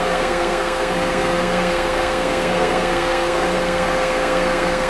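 Steady electrical mains hum with a faint hiss, unchanging throughout: background room tone with no other sound.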